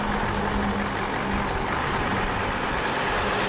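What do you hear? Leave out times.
Scania truck pulling a double trailer, driving past: a steady diesel engine hum mixed with tyre and road noise.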